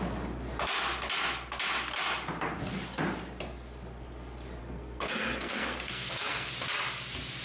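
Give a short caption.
Staple gun driving 1/2-inch crown staples through insulation netting into wooden wall studs.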